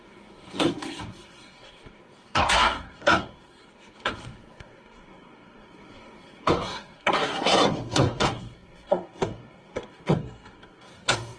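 Irregular knocks and clanks of a 2 mm steel patch panel being fitted by hand into a van's rust-repaired floor corner: about ten separate metallic impacts, most closely bunched about six and a half to eight and a half seconds in.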